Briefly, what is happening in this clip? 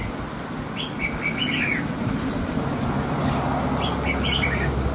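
Red-whiskered bulbul calling: short, quick chirpy phrases repeated at irregular intervals.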